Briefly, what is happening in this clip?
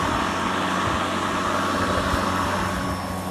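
Snapper SP60V 60-volt brushless cordless push mower running with the blade engaged.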